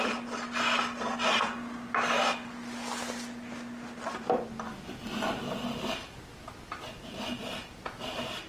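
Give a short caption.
A wooden bass bar rubbed back and forth against the inside of a double bass top, wood scraping on wood in quick uneven strokes, as the luthier fits the bar to the top's curve.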